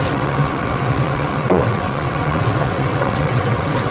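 Water poured from a glass into a pot of simmering tomato sauce, which is then stirred with a wooden spoon: soft liquid sloshing and low bubbling. One brief sharp sound comes about one and a half seconds in.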